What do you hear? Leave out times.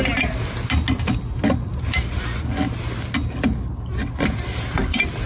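Sharp metallic clicks and knocks of two adjustable pipe wrenches gripping and turning the union nut of a water pressure reducing valve.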